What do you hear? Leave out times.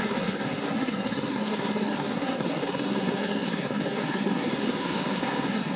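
Two-wheel power tiller's single-cylinder diesel engine running steadily under load while cultivating.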